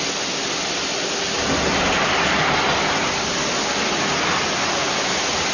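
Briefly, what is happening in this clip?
Industrial vacuum cleaner (MaxVac Compact 110 on a stationary suction pipeline) sucking spilled animal feed off the floor through a hose and floor nozzle: a loud, steady rush of air with a faint hum under it. The hiss swells and falls back several times as the nozzle is worked over the feed.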